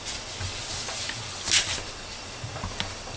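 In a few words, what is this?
click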